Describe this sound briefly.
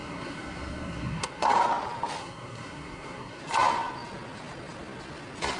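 Small glass bowls clinking against a glass blender jar as chopped ingredients are tipped in.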